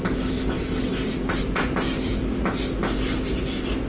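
Chalk writing on a chalkboard: a quiet, irregular run of short taps and scratches as the chalk strokes out letters.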